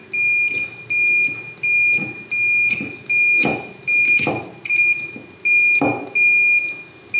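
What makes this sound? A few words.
multimeter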